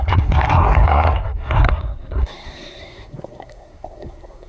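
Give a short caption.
A diver breathing underwater: hissing breaths and rumbling bursts of exhaled bubbles with many small clicks.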